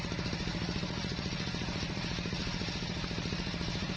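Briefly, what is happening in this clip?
Belt-driven circular saw bench ripping a teak plank lengthwise.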